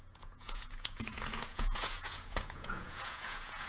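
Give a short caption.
A cardboard box of Upper Deck Series 2 hockey cards being torn open and its foil card packs handled: tearing and crinkling in irregular bursts, with sharp knocks as the packs are set down.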